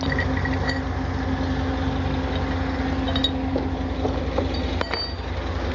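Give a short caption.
A vehicle engine idling steadily.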